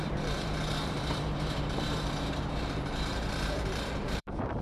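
Passenger boat's engine running with a steady low hum under wind and water noise on the open deck. The sound drops out for an instant near the end and comes back with more wind on the microphone.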